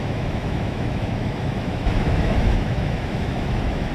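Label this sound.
wind and water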